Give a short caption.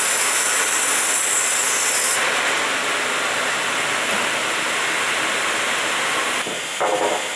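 Band resaw blade cutting lengthwise through a teak plank.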